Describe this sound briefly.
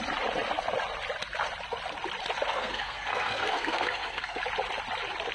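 Continuous splashing and churning of shallow water as a crowd of pond-raised bawal (pacu) thrash inside a drawn seine net while they are scooped out by hand.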